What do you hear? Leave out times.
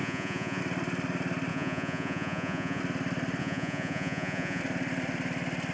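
Small garden tractor engine running steadily as the tractor is driven along.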